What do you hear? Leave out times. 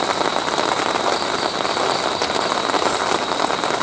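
Rain falling steadily on the tent and the ground around it, a dense crackle of drops, with a thin, steady high-pitched tone running under it.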